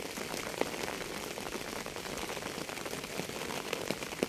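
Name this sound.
rain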